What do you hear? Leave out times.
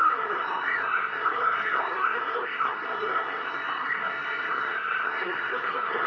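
CB radio receiving on 27.005 MHz (channel 4): steady band static with a low hum, and faint, garbled voices and wavering tones of distant stations coming in through sporadic-E skip.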